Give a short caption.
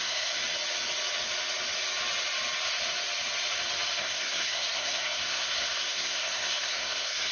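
A 220 V electric chainsaw running steadily while cutting into a stone block, a continuous whine with the chain grinding through the stone.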